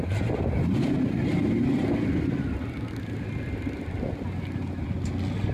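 Twin-turbo C6 Corvette V8 idling, revved once about a second in, its pitch rising and then dropping back to idle.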